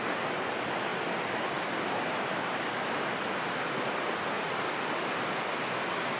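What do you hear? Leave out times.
Steady rush of water, an even hiss-like roar that holds at one level throughout.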